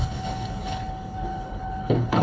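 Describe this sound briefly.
A metal spanner and parts clinking and knocking against the engine and clutch housing of a Stihl 440 chainsaw during reassembly: scattered sharp taps.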